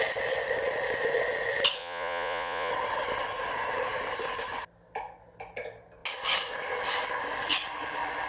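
Angle grinder with a cutoff disc cutting through a clamped steel plate: a steady, loud grinding hiss. It drops out for about a second around the middle with a few short stutters, then the cut runs steadily again.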